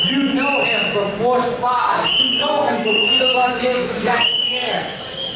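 Speech: a man announcing, with several long drawn-out words.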